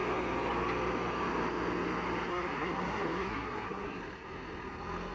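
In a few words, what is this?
backhoe loader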